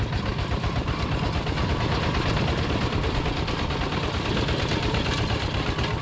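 A two-wheel walking tractor's single-cylinder diesel engine runs steadily with a fast, even chugging while it pulls a trailer.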